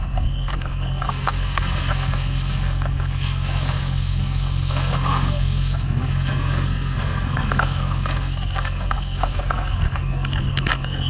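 Fire hose spraying a fog of water onto a burning car, a hissing spray that swells through the middle, over a steady low engine drone, with scattered knocks. A wavering high tone, like a siren or alarm, sounds at the start and again near the end.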